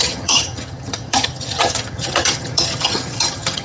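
A utensil stirring chopped eggplant, peppers and tomatoes in a serving dish, making irregular clicks and scrapes against the dish.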